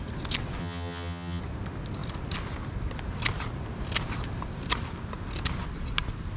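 Knife blade shaving a stick, carving a point on a wooden tent peg: short, sharp scraping strokes at irregular intervals, roughly one a second, over a steady low rumble.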